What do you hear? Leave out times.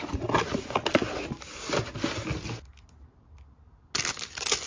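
Skincare packaging and bottles being handled.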